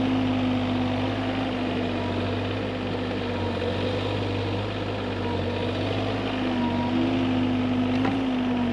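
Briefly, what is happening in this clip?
Bobcat E35 mini excavator's diesel engine running steadily at working speed.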